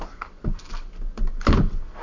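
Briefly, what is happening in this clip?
A small cardboard card-pack box being handled and cut open with a box cutter.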